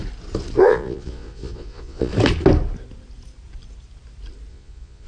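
A dog barking: one bark about a second in, then two sharper, louder barks close together about two and a half seconds in.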